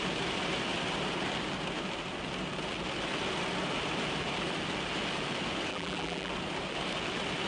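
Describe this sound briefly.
Heavy rain falling on a car's windscreen and roof, heard from inside the car.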